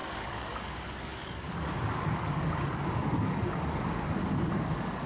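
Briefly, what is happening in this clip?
Road traffic: motor vehicle engines running and passing.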